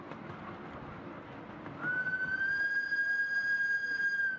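Miniature steam locomotive's whistle blowing one long steady blast, starting about two seconds in and lasting nearly three seconds, over the running noise of the small train on its track.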